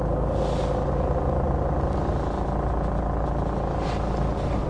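Engine of a Volkswagen Transporter van idling, a steady low hum heard from inside the cab.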